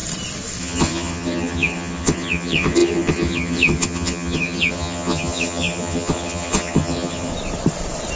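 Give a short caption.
Fish curry boiling in a karahi over a wood fire on a mud stove.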